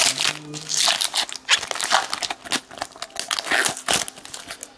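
A trading card pack wrapper being torn open and crinkled by hand: a run of irregular crackling rustles that dies away near the end.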